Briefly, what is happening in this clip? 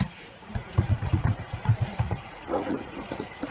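Computer keyboard typing, faint and irregular, with scattered key and mouse clicks as a name is typed in.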